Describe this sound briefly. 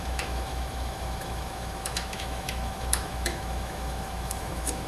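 Hex wrenches tightening steel cap screws on a folding bike-frame joint: scattered light metallic clicks and ticks as the wrenches seat and turn, over a faint steady hum.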